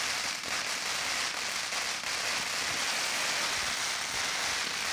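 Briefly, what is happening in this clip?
Selfie Moment hybrid ground fountain firework spraying sparks with a continuous noisy hiss.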